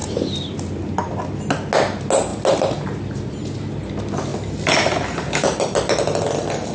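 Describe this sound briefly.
Small plastic balls clattering down a plastic toy tower's spiral ramp and bouncing on a wooden floor.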